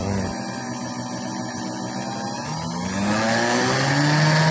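Electric mixer motor spinning a washing machine pump that is used as a generator, running with a steady whine. About three seconds in, the pitch rises and the sound gets louder as the speed control is turned up.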